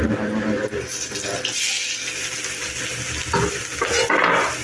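Chopped onions tipped into hot oil in an aluminium kadai, setting off a frying sizzle that builds from about one and a half seconds in. A few louder clattering bursts come around three and a half to four and a half seconds in.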